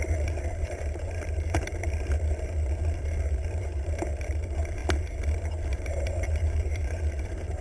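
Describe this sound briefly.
Mountain bike rolling over a bumpy grass trail, picked up by a bike-mounted action camera: a steady low rumble of wind and vibration on the microphone.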